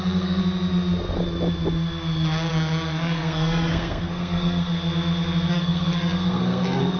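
Multirotor drone's motors and propellers running with a steady buzzing hum and a thin high whine, the pitch shifting briefly near the end.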